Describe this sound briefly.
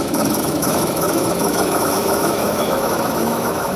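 Tram pulling away along the track, its motors and steel wheels on the rails running with a rattle and high squeaky clicks.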